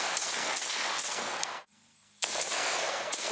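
AK-pattern rifle firing strings of rapid shots, several a second, with a short break about one and a half seconds in before another quick string begins.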